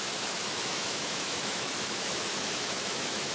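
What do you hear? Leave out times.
Fast-flowing river rushing steadily: an even wash of water noise that does not change.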